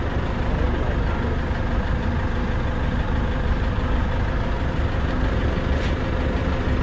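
Diesel fuel dispenser running while it pumps fuel into a car's tank: a steady low rumble with a faint even hum.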